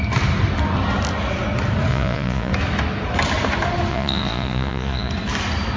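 Sports-hall ambience: a steady low hum, scattered sharp knocks, the loudest about three and a half seconds in, and a few brief high squeaks of shoes on the wooden court floor.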